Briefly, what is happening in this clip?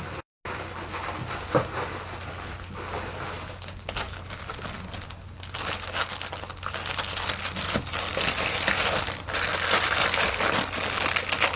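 Plastic jewelry packaging crinkling and rustling as the next necklace set is handled and unwrapped.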